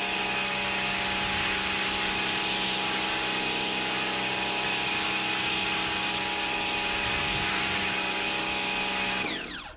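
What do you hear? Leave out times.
Bosch Aquatak 110 electric pressure washer running steadily under load, its motor pump humming with a high whine over the hiss of spray through the foam lance.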